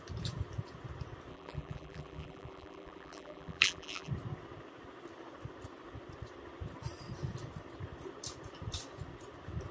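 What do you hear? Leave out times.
Close-up eating sounds.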